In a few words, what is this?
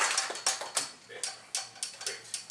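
applause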